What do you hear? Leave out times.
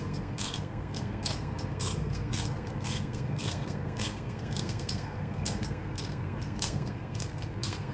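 A lighter clicked over and over as someone tries to light a candle.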